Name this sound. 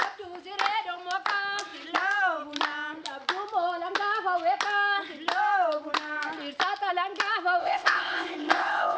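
singing women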